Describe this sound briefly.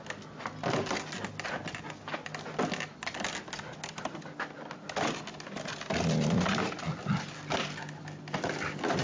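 A Samoyed making noises as it plays with a ball, in short separate sounds with gaps between, mixed with scattered knocks and rustles.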